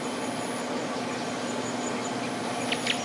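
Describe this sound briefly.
Garden ambience.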